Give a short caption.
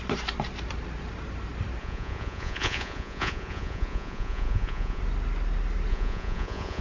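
Milk poured from a paper carton into a hollowed kabocha squash filled with egg mixture.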